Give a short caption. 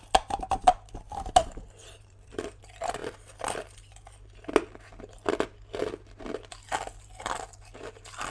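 A person biting and chewing hard, clear block ice.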